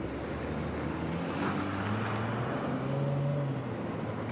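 Chevrolet Silverado pickup's engine running as the truck pulls slowly forward, its low note growing stronger in the middle, over a steady background hiss.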